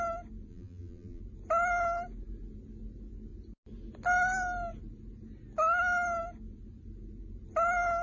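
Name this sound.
cat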